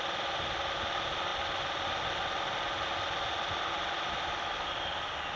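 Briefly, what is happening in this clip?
Cabin noise of a Citroën Nemo's 1.3 Multijet four-cylinder turbodiesel and tyres, cruising steadily at motorway speed in fifth gear.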